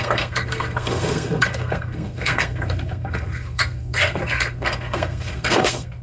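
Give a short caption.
Hands working a cable through a bundle of heavy wiring: scattered clicks, knocks and rustling.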